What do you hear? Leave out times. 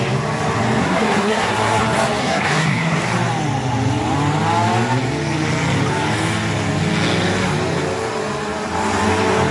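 Several demolition derby cars' engines running at once in a dirt arena, revving up and down with many overlapping pitches rising and falling.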